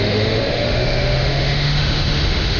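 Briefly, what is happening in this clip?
Motorcycle engine heard from the bike itself, running steadily with its pitch climbing and dropping several times as the rider accelerates and eases off through the curves.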